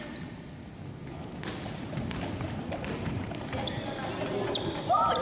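Players' voices calling out in a large echoing gym, with a few sharp knocks from scooter hockey play on the wooden floor. There is a louder call near the end.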